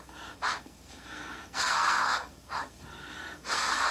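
A person blowing hard through a plastic drinking straw onto wet acrylic paint, in long hissing puffs about two seconds apart with quick breaths in between, pushing the paint out across the tile.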